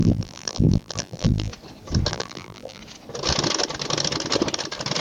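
A few soft low thumps, then a sewing machine stitching a seam, with fast, steady ticking that starts about three and a half seconds in.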